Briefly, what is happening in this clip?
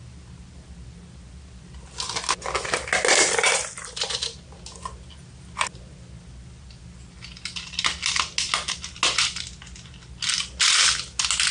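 Slime being worked by hand, giving sticky crackling and popping clicks in three spells with short pauses between them.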